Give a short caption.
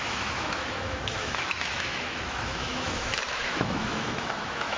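Ice hockey play: skate blades scraping and carving across the ice, with several sharp clacks of sticks and puck, over the steady hum of the ice arena.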